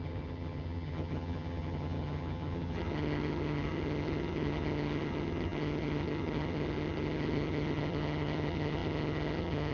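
Car driving along a road: steady engine hum and tyre and road noise, the sound changing abruptly about two and a half seconds in.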